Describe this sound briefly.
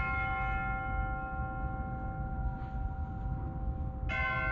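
Church bells ringing.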